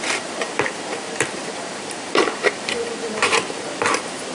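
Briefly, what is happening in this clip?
A man chewing a slice of pizza close to the microphone, with irregular short clicks and smacks of the mouth.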